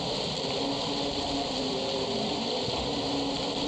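Steady rush of splashing water in a swimming pool as a swimmer strokes through it.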